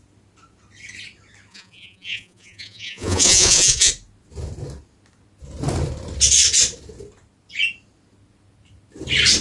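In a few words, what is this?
budgerigar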